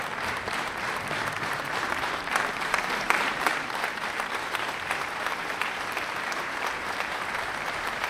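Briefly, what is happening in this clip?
Large concert-hall audience applauding.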